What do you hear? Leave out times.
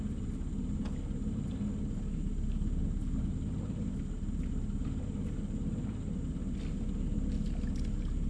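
Electric trolling motor on an aluminium johnboat running steadily at low speed, giving a constant low hum and rumble.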